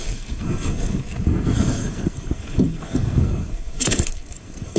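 A bass being reeled up to a small boat and lifted aboard: water splashing and handling noise, with a few sharp knocks and a steady low rumble of wind on the microphone.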